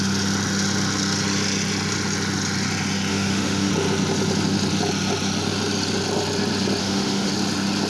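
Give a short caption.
Vibratory plate compactor running steadily, its small petrol engine holding a constant working speed while the plate vibrates over loose crushed-stone sub-base, compacting it.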